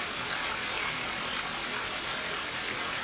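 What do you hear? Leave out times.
Water of a small stream flowing and rushing, a steady even noise throughout.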